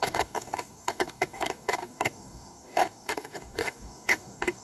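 Campfire with bacon cooking on it, giving irregular sharp crackles and pops, several a second, with short quiet gaps between.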